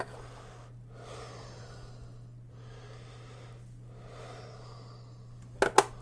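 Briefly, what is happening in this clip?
Handling a small plastic photo printer and its cardboard box.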